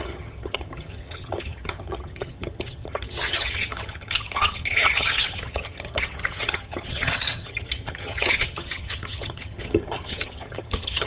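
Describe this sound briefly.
Hubba Bubba bubble gum being chewed, a run of irregular clicks and smacks at uneven intervals.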